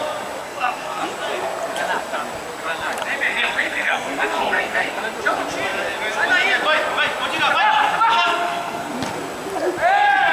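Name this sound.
voice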